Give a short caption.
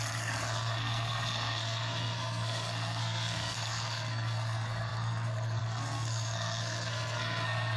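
Small old New Holland rice combine harvester at work, its engine running with a steady low drone and a constant hiss of noise over it.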